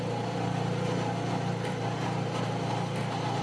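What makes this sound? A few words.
starting motor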